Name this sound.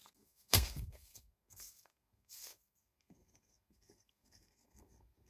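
pen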